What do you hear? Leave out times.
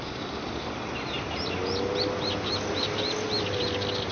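381 series limited-express electric train running in the distance, its low rumble building as it draws nearer. Birds chirp and call over it.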